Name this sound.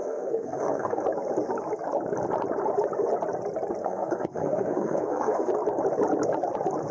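water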